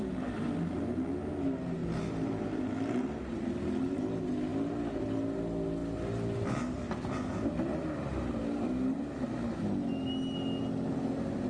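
Air-cooled engines of vintage Porsche race cars, a 356 coupe and then an early 911-style coupe, running at low speed and being blipped as they roll past, the pitch rising and falling repeatedly.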